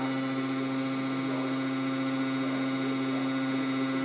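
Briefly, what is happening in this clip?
MPF2 hydraulic-cylinder tube flushing machine running, its pump unit giving a steady, even hum.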